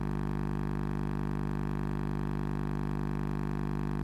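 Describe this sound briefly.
A steady, unchanging hum with many overtones, strongest in the low range, that holds at one level throughout without a break.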